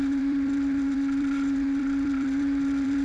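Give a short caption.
An RC plane's electric motor and propeller, heard from a camera mounted on the plane.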